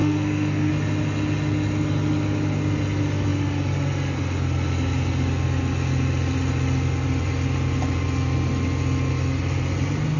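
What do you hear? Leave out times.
Diesel engine of a Komatsu hydraulic excavator running steadily close by.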